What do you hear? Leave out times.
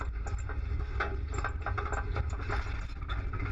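Off-road 4x4 being driven over rough dirt, heard from a bumper-mounted camera: a few light clicks.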